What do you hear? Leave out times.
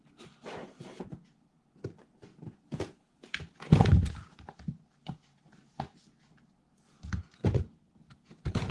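Two kittens scuffling in and against a cardboard box.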